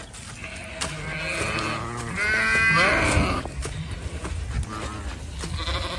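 Zwartbles ewes bleating: several overlapping calls, the loudest a high, wavering bleat about halfway through.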